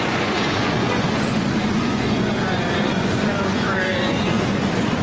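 Busy city street ambience: a steady traffic rumble with snatches of passers-by talking.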